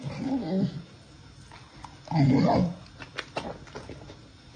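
Bull terrier vocalizing: a short sound in the first second, then a louder one about two and a half seconds in.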